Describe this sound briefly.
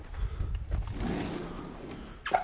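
A sliding glass patio door being opened.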